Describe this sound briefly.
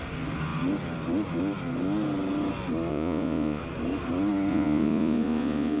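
Yamaha 250 dirt bike engine under race throttle. The revs rise and fall in short bursts.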